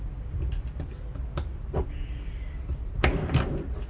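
Scattered small clicks and taps of hardware being tightened and 3D-printed plastic parts being handled on a desk, with two sharper clicks about three seconds in.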